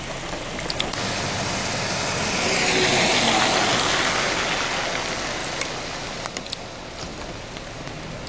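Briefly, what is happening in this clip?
Steady rain pattering on a flooded street, with vehicles driving through standing water.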